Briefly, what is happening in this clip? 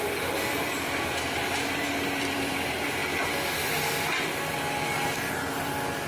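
Diesel engine of a CAT 320D hydraulic excavator running steadily as it digs and swings loads of soil, with a few short clanks.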